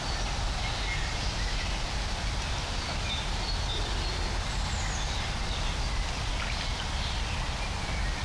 09:27 Berlin, Buch, Mittelbruch / Torfstich 1 - pond, wetland ambience
Reed Warbler (Drosselrohrsänger) and Cuckoo (Kuckuck) among others, wind in reed, Sunday morning church bells